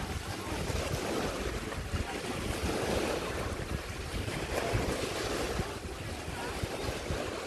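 Wind buffeting the microphone over a steady rush of lake surf.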